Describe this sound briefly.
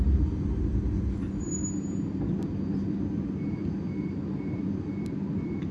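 CRRC light-rail tram going by: a loud low rumble of wheels and traction motors that builds.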